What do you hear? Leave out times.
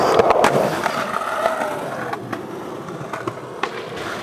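Skateboard wheels rolling on pavement, broken by sharp clacks of the board hitting the ground and obstacles.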